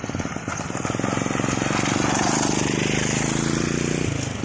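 A small motorcycle engine comes closer and passes nearby. It grows louder to a peak around the middle, then drops off sharply about four seconds in.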